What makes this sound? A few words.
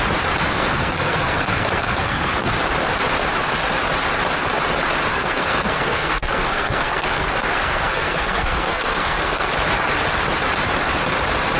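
rain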